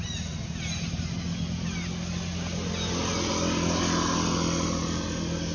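A motor vehicle's engine running steadily close by, growing louder to a peak about four seconds in and then easing off as it passes. A few short high chirps in the first two seconds.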